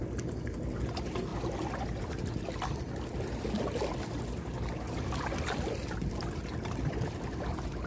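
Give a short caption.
Seawater lapping and trickling among concrete breakwater blocks over a steady low rumble.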